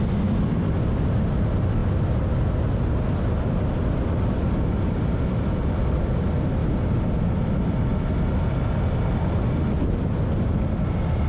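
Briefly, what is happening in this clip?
Motorcycle running steadily at road speed, its engine drone mixed with a constant rush of wind.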